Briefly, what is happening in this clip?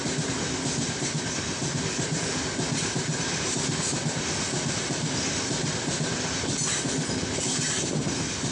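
Heavy freight train of open gondola wagons rolling past at speed: a steady clatter of wheels over rail joints.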